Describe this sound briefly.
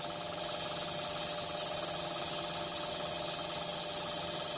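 Myford ML7 lathe running at top speed on its VFD, spinning a diamond cup lapping wheel while a carbide-tipped cutting tool is lapped against the wheel's rim. A steady machine whine with several held tones.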